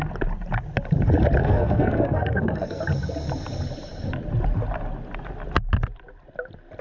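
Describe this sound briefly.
Scuba diver's breathing through a regulator.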